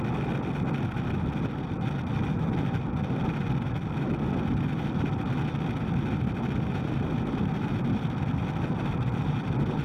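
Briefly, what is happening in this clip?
Steady rushing road and traffic noise, with no breaks or sudden sounds.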